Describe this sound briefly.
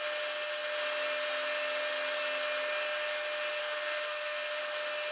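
Benchtop woodworking machine running with a steady whine over a hiss while a wooden dowel is worked against it, shaping the dowel's tip to a point.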